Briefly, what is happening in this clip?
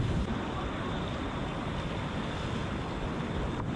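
Whitewater rapids rushing steadily, heard close up from a kayak in the current.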